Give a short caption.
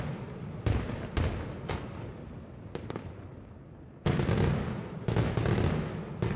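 Daytime fireworks display.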